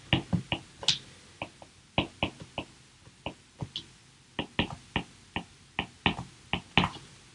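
Stylus tip tapping and clicking on a tablet screen during handwriting: a string of short, sharp, irregular clicks, several a second.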